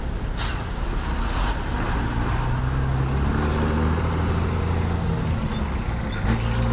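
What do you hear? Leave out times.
Ride on a Honda SH150i scooter in dense city traffic: a steady low rumble of the running engine and road noise.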